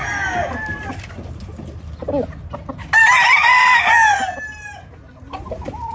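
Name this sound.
rooster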